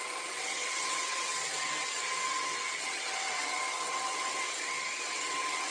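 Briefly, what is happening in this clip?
Lupe Pure cordless stick vacuum running steadily while its floor head is pushed across carpet: a constant motor whine with a steady high tone.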